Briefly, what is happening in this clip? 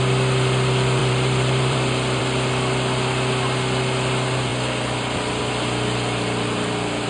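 Motorboat engine running at a steady speed, a continuous drone over water and wind hiss.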